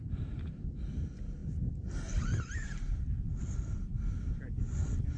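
Wind buffeting the microphone, a steady low rumble, with a brief faint voice about two and a half seconds in.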